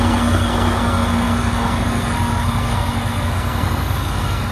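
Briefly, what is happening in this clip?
New Jersey Transit diesel commuter train passing.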